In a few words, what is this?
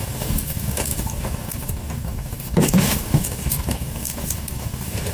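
fish flapping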